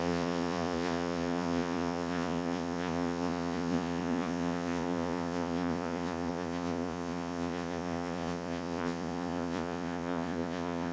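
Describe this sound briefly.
OO gauge model trains running on the layout: small electric motors whirring, with wheels clicking over the rail joints.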